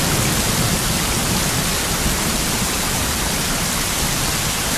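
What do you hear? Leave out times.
Thunderstorm: steady rain hiss with two long rolls of deep thunder.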